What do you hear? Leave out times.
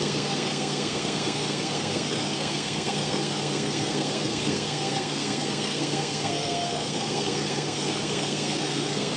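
PET bottle crusher (plastic granulator) running steadily, grinding green PET bottles into flakes: a constant, even machine noise with a steady low hum.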